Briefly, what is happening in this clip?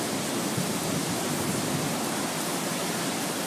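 Steady, even rushing noise of hurricane wind and heavy surf, with no separate events.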